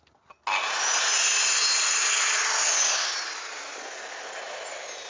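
Handheld electric circular saw starting up with a quick rising whine and cutting straight through a board along a gauge plate for about two and a half seconds. It is then released, and the blade winds down with a steadily falling whine.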